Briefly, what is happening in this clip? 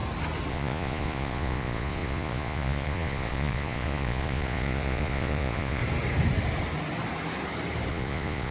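Outdoor heat pump units running: a steady low hum of compressor and condenser fan motors under a constant rush of fan air.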